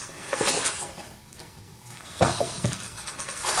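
Tissue paper rustling and a cardboard box being handled as a wrapped candle is pulled out of it, in a few short bursts with quieter pauses between.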